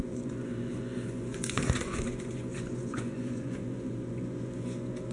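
A plastic card-binder page rustling as it is turned, one short burst about two seconds in, over a steady low hum.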